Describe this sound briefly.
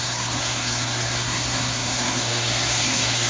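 Case IH 2166 Axial-Flow combine running, a steady diesel engine hum over a wide machine noise.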